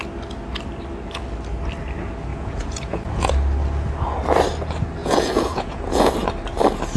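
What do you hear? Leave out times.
A person eating close to the microphone.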